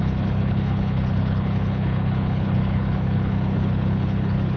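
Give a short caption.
Tractor engine running steadily at low speed, heard from on board.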